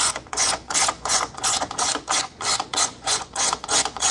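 13mm ratcheting spanner clicking in quick back-and-forth strokes, about three strokes a second, undoing the nut on a roof-top tent gas strut's top mount.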